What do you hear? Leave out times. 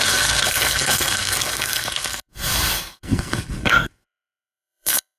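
A plug clicks into a wall socket.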